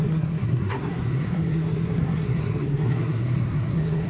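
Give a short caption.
Engines of an Austal-built high-speed ferry running at cruising speed, heard from inside the passenger cabin as a loud, steady low drone.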